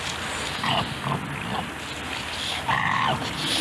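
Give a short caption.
Dogs making a handful of short vocal noises.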